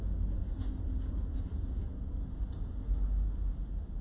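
Steady low rumble of background room noise with no speech, and a faint click about a second in.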